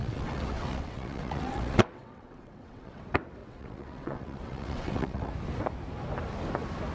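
Wind and water noise on a boat with a low engine hum, which stops abruptly after a sharp crack about one and a half seconds in. Then a sharp firework bang about three seconds in, followed by fainter, scattered firework pops.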